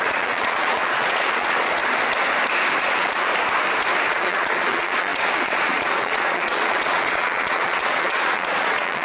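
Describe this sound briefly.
Audience applauding: a steady, dense patter of many hands clapping, unbroken throughout.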